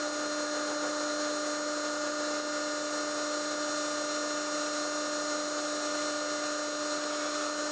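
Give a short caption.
Acculoader container loader's hydraulic power unit running with a steady, unchanging whine while loading scrap cable into a shipping container.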